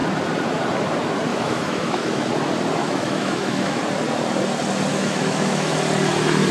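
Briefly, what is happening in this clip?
Steady outdoor background noise.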